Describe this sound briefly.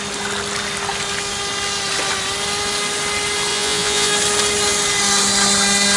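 RC airboat's electric motor and air propeller running with a steady high whine.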